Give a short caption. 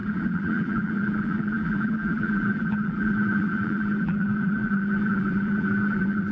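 KTM 125 Duke's single-cylinder four-stroke engine running steadily at cruising speed, heard from a camera mounted on the bike.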